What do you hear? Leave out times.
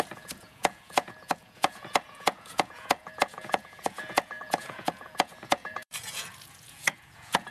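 Meat cleaver chopping pork with grated carrot and green onion on a wooden chopping block.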